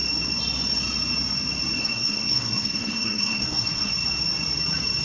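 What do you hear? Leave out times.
Steady high-pitched drone of a cicada chorus, unbroken, with a low rumble underneath.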